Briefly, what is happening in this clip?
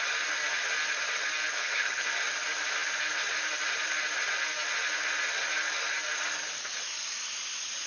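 Angle grinder running under load, its dry-drilling bit grinding through hard ceramic tile: a loud, steady hissing grind with a motor whine.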